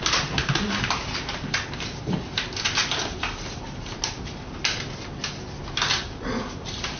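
A paper envelope being torn open and a greeting card pulled out of it: irregular paper tearing and crinkling.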